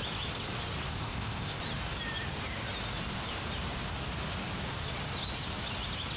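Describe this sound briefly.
Several birds singing, with repeated high trills and chirps that come and go, over a steady rushing background noise.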